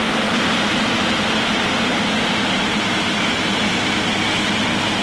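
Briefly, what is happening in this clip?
Heavy diesel farm machinery running at a steady speed: a constant low engine hum under a dense mechanical rush, with no change in speed.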